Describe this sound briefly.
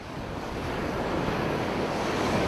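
Ocean surf breaking on a sandy beach.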